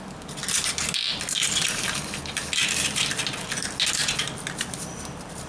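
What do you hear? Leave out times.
Fingers crumbling something dry over a bowl of noodles and egg.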